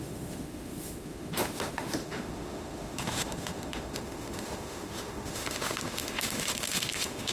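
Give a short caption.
A sheet of rice paper crackling and crinkling as hands wrap and roll it around a zucchini dumpling filling.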